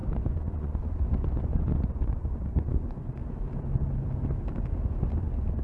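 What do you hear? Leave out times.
Mazda MX-5 NC's 2.0-litre four-cylinder engine, fitted with an aftermarket exhaust, and road noise heard from inside the cabin at track speed, mixed with heavy wind buffeting on the microphone. A low, steady engine note comes through the rumble a few times.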